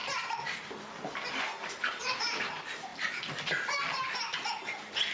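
A baby laughing in repeated bursts of belly laughter.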